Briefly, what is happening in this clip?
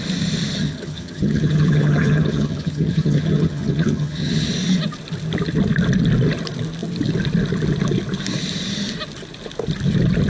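Scuba regulator breathing heard from underwater.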